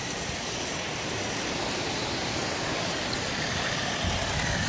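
Wind buffeting the microphone, a steady rushing noise, with a short low thump near the end.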